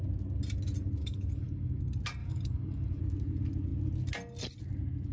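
A 1968 Dodge D300 tow truck's engine idling steadily, with a few sharp metallic clinks of tow chain and J-hooks being handled, the last and loudest near the end.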